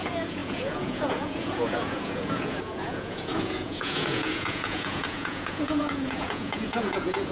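Oil sizzling as pastries fry in a wok, under background chatter. About halfway through, a run of sharp metal clinks starts, about four a second: a metal ladle striking a flat, round batter mould as batter is scooped and spread.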